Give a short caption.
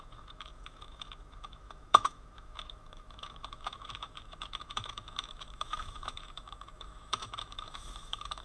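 Typing on a computer keyboard: a run of irregular, faint key clicks.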